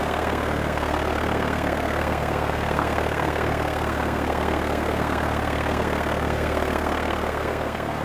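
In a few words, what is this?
airplane engine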